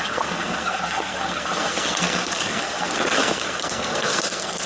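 Water trickling through a beaver dam: a faint, steady flow, with a few brief rustles of brush in the second half.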